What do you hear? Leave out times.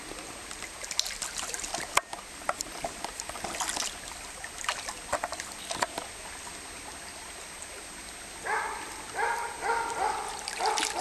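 Shallow stream water trickling steadily over a gravel bed.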